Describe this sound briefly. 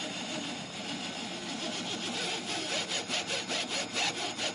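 RC rock crawler's electric motor and geared drivetrain grinding as it crawls up rock, its tyres scraping and scrabbling on the stone.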